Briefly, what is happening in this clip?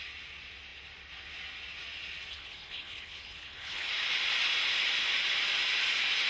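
Ballast hopper wagons unloading.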